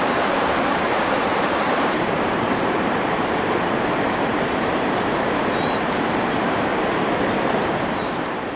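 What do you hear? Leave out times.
Mountain creek rushing steadily.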